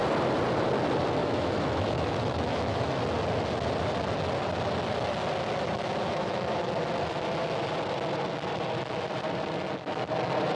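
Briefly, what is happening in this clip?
The nine Merlin engines of a Falcon 9 first stage firing during liftoff and early climb: a loud, steady rushing noise whose high end slowly fades as the rocket climbs away.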